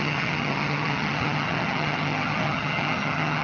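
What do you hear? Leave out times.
Freight train hauled by a CSR SDA4 diesel locomotive passing close by.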